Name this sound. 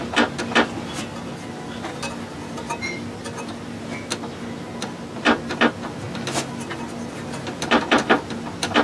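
metal linkage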